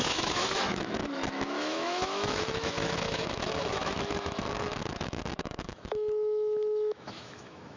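Chevrolet Corvette C5's V8 engine revving hard, its pitch climbing over a couple of seconds under heavy tyre and road noise. About two-thirds in, this gives way to a single steady telephone ringback tone lasting about a second.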